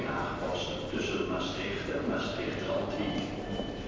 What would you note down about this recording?
Into the Maastricht station, a train is going to Heerlen. It's a small local train. People are waiting, embarking, the door closes and the train leaves.